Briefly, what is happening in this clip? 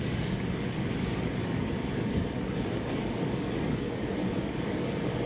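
Cabin sound of a McDonnell Douglas MD-88 on its takeoff roll: the rear-mounted Pratt & Whitney JT8D turbofans running at takeoff thrust, a loud steady roar with a few steady whining tones over it, as the jet accelerates down the runway to liftoff.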